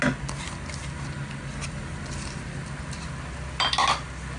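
A wooden spoon knocking against a cooking pan while stirring chopped leeks: one sharp knock near the start and a quick cluster of clicks near the end, over a low steady hum.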